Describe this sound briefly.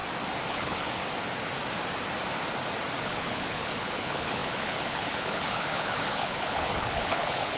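Steady rain in a thunderstorm, an even hiss that does not let up.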